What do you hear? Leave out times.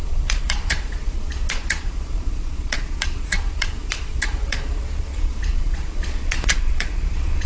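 Electromechanical relays clicking as they switch the lamps of the Blinkenlights light installation on and off.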